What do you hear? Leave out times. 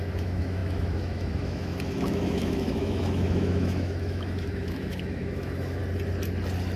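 A steady low motor hum, with faint splashing from a hooked fish thrashing at the water's surface over it.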